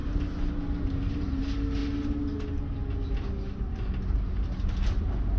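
A bus running, heard from inside its passenger cabin: a low engine and road rumble with a steady hum. Around the middle a fainter whine slides down in pitch, and a couple of clicks or rattles come about four and a half seconds in.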